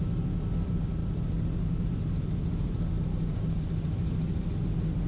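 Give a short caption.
Helicopter in steady cruising flight, heard from inside the cabin: a loud, even drone of rotor and engine with a thin high whine running over it.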